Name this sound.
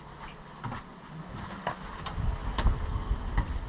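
wind and sea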